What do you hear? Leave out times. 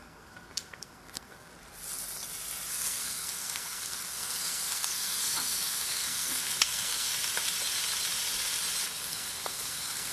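Thin slices of hanwoo striploin beef sizzling in a hot frying pan.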